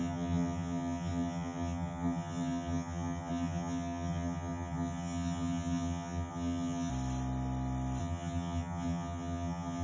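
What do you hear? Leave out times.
Small airbrush air compressor running steadily with a constant hum, and air hissing from the airbrush as it blows wet acrylic paint across the canvas.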